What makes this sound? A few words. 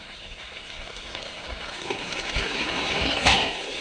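frying food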